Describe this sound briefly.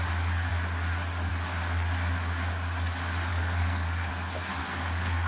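Drum concrete mixer running steadily, a loud, even, low hum from its drive motor with the drum turning.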